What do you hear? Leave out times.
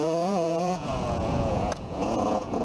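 Dirt bike engine revving up and down over and over, in short bursts of throttle.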